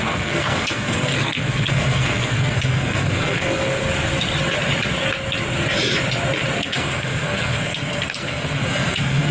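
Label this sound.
cat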